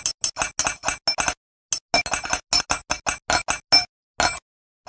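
Metal palette knife scraping and clinking against a small glass bowl while stirring acrylic gesso: quick ringing taps, about five a second, with a short pause about two seconds in, growing sparser near the end.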